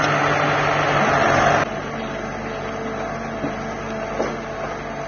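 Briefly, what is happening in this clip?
Diesel engines of a JCB 3DX backhoe loader and a tractor running close by, a loud steady hum.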